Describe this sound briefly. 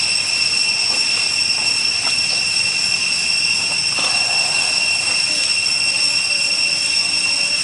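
Steady high-pitched insect drone, a constant whine that holds unchanged throughout, with a few faint soft ticks beneath.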